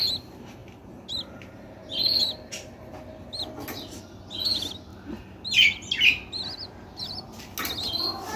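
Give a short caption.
Budgerigars chirping.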